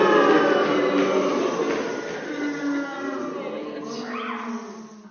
Boo! and hissing!
Boo! and hissing
adults, audience, auditorium, Boo, crowd, group, theatre